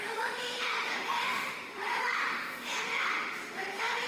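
A squad of young cheerleaders shouting a cheer together in unison, high children's voices in phrases about a second apart, echoing in a large gym.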